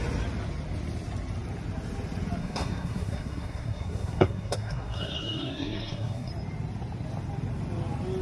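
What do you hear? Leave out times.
Steady street traffic noise with background voices.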